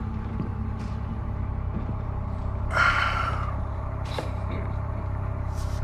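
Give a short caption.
Low, steady rumbling drone.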